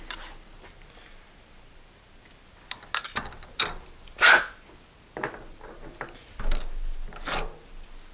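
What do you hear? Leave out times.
Metal lathe running with a steady whine.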